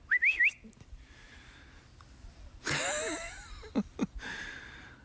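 A person whistling to call a dog: three quick rising whistles right at the start. About three seconds in comes a louder, short voiced call.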